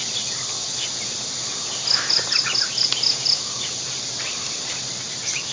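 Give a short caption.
Steady high insect drone.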